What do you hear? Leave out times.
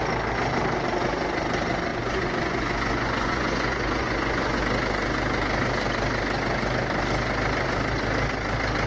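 Mahindra 475 tractor's diesel engine running steadily at a constant speed while the tractor moves slowly, heard close to the engine.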